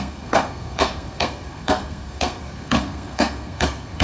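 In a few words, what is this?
cat paw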